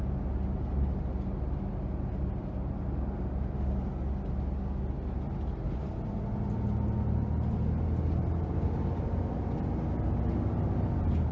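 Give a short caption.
Volvo B7TL double-decker bus's six-cylinder diesel engine heard from inside the saloon as the bus drives.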